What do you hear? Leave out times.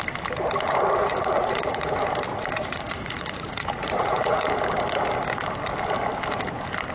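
Water heard from underwater in shallow water.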